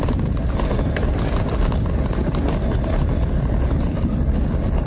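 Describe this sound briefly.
Loud, steady wind rushing over the microphone of a moving bicycle, with rumble from its tyres on the paved path and a few short knocks from bumps.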